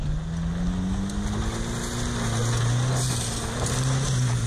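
Ford Maverick SUV's engine revving up and down under load as it claws up a steep dirt bank with its wheels spinning. A sharp knock comes just after the start.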